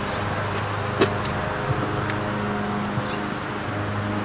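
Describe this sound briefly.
Outdoor ambience of insects giving a steady, high-pitched drone, with a low hum underneath.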